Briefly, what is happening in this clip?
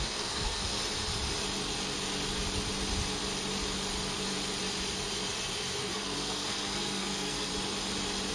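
Electric polishing machine running steadily as a Lee Enfield bolt part is buffed on it.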